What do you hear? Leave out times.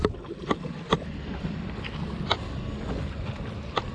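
Small waves lapping and knocking against a kayak hull.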